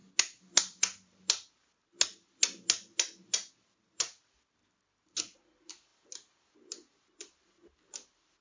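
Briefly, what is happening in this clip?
Sheets of small magnetic balls sliding and rasping across a tabletop, with sharp clicks as the sheets snap against each other.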